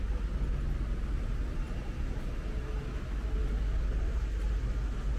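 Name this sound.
street traffic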